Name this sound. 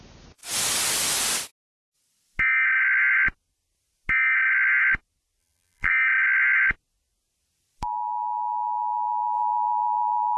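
EAS alert tones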